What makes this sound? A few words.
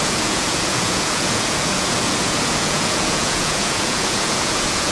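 waterfall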